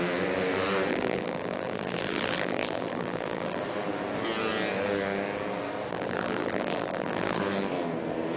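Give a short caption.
Several racing motorcycle engines revving hard through the gears as they pass, pitch climbing and dropping again and again, often overlapping.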